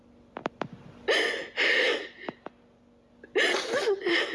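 A woman sobbing: two pairs of sharp, gasping breaths with a catch of voice in them, and small clicks of the mouth and throat in between.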